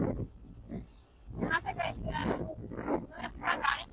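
A person's voice, talking or calling out over a steady low rumble of wind and motorcycle noise from riding on a bike; the voice starts about one and a half seconds in.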